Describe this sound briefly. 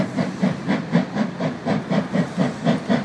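NSW C35 class steam locomotive 3526 approaching under steam.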